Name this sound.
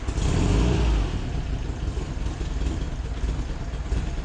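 car engine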